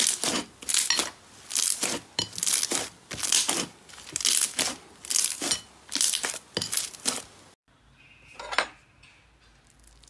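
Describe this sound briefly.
Hands squeezing, stretching and folding a large lump of thick orange slime.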